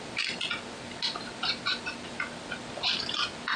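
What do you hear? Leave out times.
Soft rustling and crackling of paper as the pages of a small handmade paper junk journal are handled and turned.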